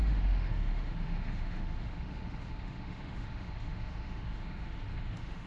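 Vehicle engine running with a steady low rumble. A deep boom at the very bottom fades after about half a second, and the sound settles lower after about two seconds.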